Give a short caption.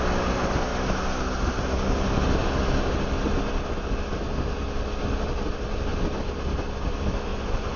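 BMW F800 parallel-twin motorcycle engine running under way.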